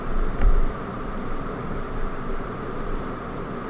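Steady low hiss of microphone and room background noise with a faint high hum, and a single soft click just over half a second in.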